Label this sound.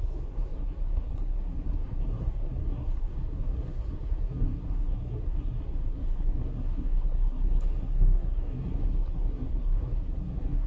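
car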